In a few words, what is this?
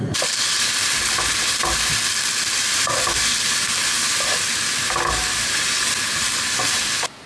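frying onion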